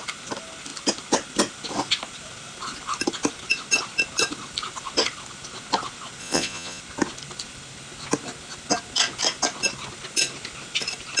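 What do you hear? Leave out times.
Chewing and wet mouth clicks of someone eating salad and whole-grain toast, with occasional clinks of a metal fork against the plate. The sounds come as irregular short clicks and crackles.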